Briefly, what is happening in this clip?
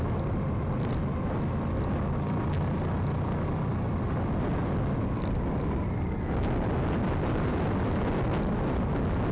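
Vehicle engine climbing a steep road.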